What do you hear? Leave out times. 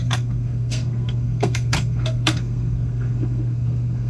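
Scattered clicks, knocks and scrapes of a hand tool working inside a plastic gummed paper tape dispenser to free a part stuck in it, over a steady low hum.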